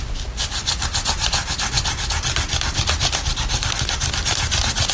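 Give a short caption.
Graphite pencil rubbed quickly back and forth over paper laid on a rubber sink mat.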